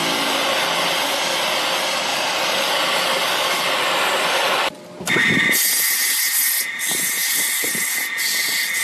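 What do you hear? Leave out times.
Wood lathe spinning a turned wooden vase while sandpaper is held against it by hand, giving a steady rubbing noise.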